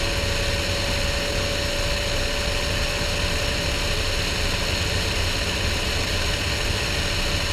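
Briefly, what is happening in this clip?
Car cruising at a steady highway speed: constant wind rush and road noise on an outside-mounted microphone over a low, even engine drone, with no revving.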